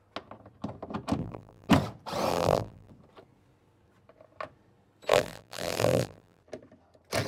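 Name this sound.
power drill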